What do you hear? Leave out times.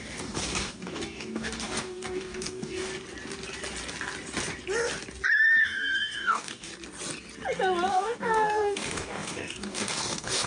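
Wrapping paper and gift box being torn open and rustled by hand, a constant crinkling and tearing throughout.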